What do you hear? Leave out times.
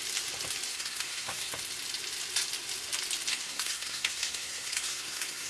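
Noodles and meat sizzling on an electric hot plate while being stirred and lifted with chopsticks.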